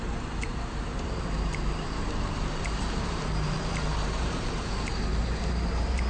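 Engine and hydraulics of a truck-mounted under-bridge inspection unit running steadily as its arm is worked by remote control, with a low hum that rises in the middle and fades near the end. Faint light ticks come about once a second.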